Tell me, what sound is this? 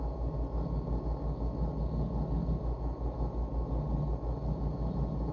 Sound effects > Other mechanisms, engines, machines
CMPTDriv PC Turns On, Running, Turns Off Nicholas Judy TDC
A PC turning on, running and turns off.
pc, Phone-recording, run, turn-off, turn-on